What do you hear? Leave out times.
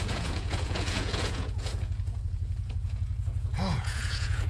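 Plastic scoop digging into a paper feed bag of scratch grain, with the bag and grain rustling, over a steady low pulsing hum.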